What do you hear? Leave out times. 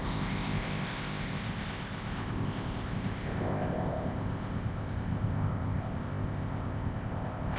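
Steady road-traffic noise on a street.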